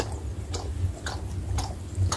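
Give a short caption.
Mother dog licking a newborn puppy.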